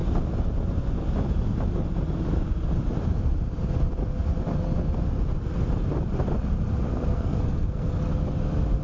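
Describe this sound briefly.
Kawasaki ZRX1100 inline-four engine pulling hard at highway speed.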